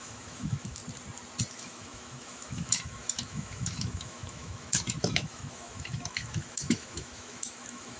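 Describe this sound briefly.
Plastic parts of a Tobot combining robot toy clicking and clattering as they are handled and fitted together, in irregular short clicks and knocks.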